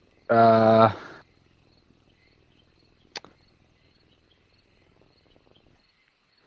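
A man's voice holding a short, steady 'uhh' or 'hmm' for under a second, then a single sharp click a few seconds later; otherwise only faint background hiss.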